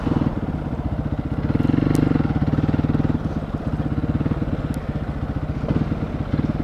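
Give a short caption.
Hero XPulse 200 single-cylinder motorcycle engine running at low revs as the bike rolls slowly along, its note swelling slightly a few times.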